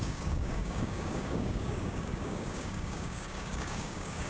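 A motorcycle underway: wind buffeting the microphone over the steady low rumble of the ride.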